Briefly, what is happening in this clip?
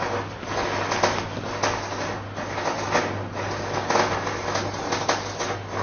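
Denim jeans being handled, shaken out and folded by hand.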